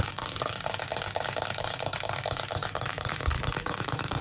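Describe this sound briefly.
Rapid tapping and scratching of long false nails on a phone case with raised rainbow heart ridges, a dense run of clicks and scrapes.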